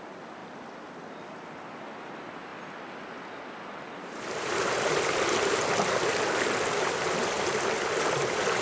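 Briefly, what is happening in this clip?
Steady rush of river water running over a shallow, stony riffle.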